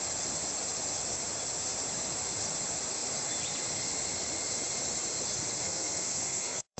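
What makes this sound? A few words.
insects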